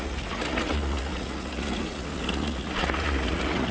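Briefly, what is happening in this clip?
Trek Remedy 8 full-suspension mountain bike riding fast down a flow trail: tyres rolling on the dirt, wind buffeting the microphone, and knocks and rattles from the bike over bumps.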